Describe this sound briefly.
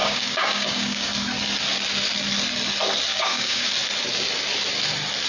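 Sliced shallots and spring onions sizzling in hot vegetable oil in a non-stick frying pan as they soften, stirred with a wooden spatula that scrapes and taps the pan a few times.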